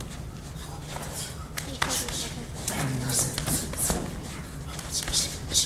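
Full-contact karate sparring: punches and blows slapping against cotton gis and bodies in quick flurries, with short, sharp hissing exhalations and shuffling bare feet on the mat.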